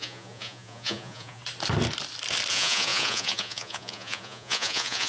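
A thump about two seconds in, then a plastic bag of green grapes crinkling loudly as it is handled, in two spells.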